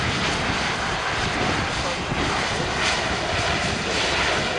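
Turboprop engines of a DHC-8-402 Q400, two Pratt & Whitney Canada PW150A turboprops, running steadily as the airliner rolls along the runway. Gusty wind buffets the microphone with a rumble that rises and falls underneath.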